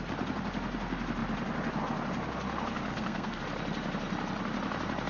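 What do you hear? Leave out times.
Boeing CH-47 Chinook tandem-rotor helicopter hovering low, its twin rotors and turbine engines making a loud, steady, dense noise.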